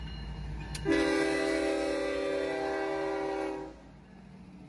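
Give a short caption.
Union Pacific diesel freight locomotives' air horn sounding the grade-crossing pattern: a long blast, a short one.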